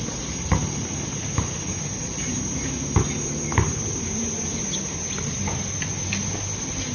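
Steady high-pitched insect chorus, with a few faint knocks scattered through it.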